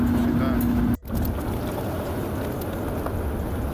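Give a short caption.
Rebuilt Lincoln 1000 conveyor pizza oven running.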